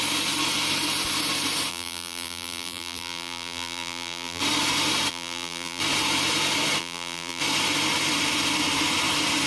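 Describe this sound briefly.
Band sawmill running and cutting through a teak log: a steady, loud hiss of the blade in the wood over the machine's hum.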